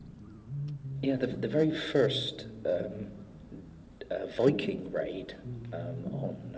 ivon oates - Portland Stone: sound installation Fishermans Row Portland Dorset UK
Sound installation commissioned work for b-side Weymouth and Portland Dorset UK